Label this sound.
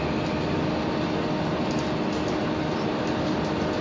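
bus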